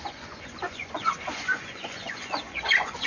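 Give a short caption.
A flock of parrot-beak aseel chickens clucking softly, with many short, scattered calls throughout.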